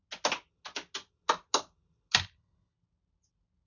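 Allen-Bradley GuardLink guard-locking safety switches clicking as their solenoid locks engage one after another: about eight sharp clicks over roughly two seconds, unevenly spaced. The switches lock little by little because a built-in delay staggers the command from tap to tap to prevent a current surge.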